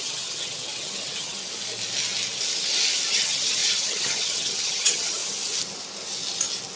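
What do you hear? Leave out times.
Sliced bitter gourd and onion frying in mustard oil in a stainless steel kadhai, sizzling steadily while being stirred.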